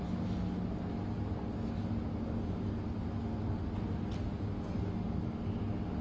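A steady low hum over a faint background din, with a couple of faint clicks.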